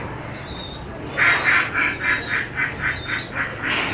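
A bird calling in a rapid series of short raspy calls, about five a second, starting about one and a half seconds in.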